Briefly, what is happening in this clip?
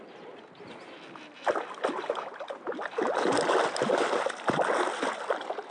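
A hooked brown trout thrashing and splashing at the water's surface while it is played close to the boat.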